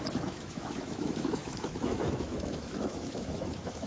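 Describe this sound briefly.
Heavy rain falling in a thunderstorm, with thunder rumbling.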